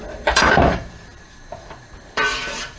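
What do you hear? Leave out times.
Wooden spatula stirring and scraping onions frying in oil in a stainless steel pot, with pan clatter and sizzle.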